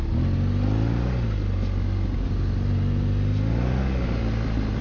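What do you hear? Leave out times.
BMW R1200GS boxer-twin engine revving up and easing off several times as the motorcycle rides a dirt trail, over a steady rush of wind and road noise.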